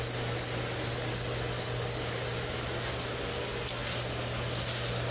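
A cricket chirping in short, evenly repeated high chirps, about three a second, over a steady low hum.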